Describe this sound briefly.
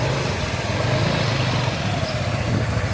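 Small motor scooters pulling away and riding past, a steady engine drone.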